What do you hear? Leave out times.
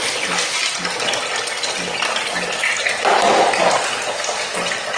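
Tap water running into a stainless steel sink while dishes are washed up.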